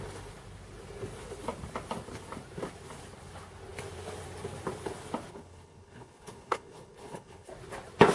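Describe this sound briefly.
Scattered light clicks and knocks of goods being handled.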